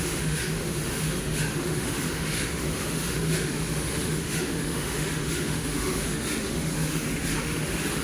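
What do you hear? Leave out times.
Motor-driven drum roaster for black chickpeas running steadily: a continuous mechanical hum and rumble, with a fine rattle of the chickpeas tumbling inside the drum.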